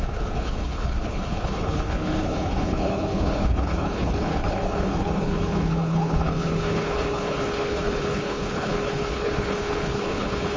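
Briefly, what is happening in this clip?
Suzuki outboard motor running at steady high revs with the boat planing at speed, over rushing water and wind on the microphone.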